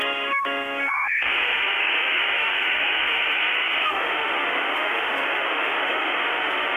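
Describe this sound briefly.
Dial-up modem connecting: short steady tones.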